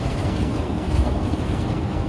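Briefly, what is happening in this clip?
Isuzu KL-LV280N1 city bus's diesel engine and road noise heard from inside the cabin while the bus is under way, a steady drone whose engine note shifts in pitch now and then.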